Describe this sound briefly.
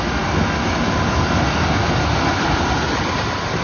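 Amtrak Superliner passenger cars rolling past: a steady rumble and rattle of steel wheels on rail.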